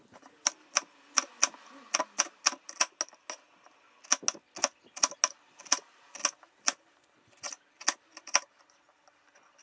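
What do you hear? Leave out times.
Cleaver slicing a shallot on a plastic cutting board.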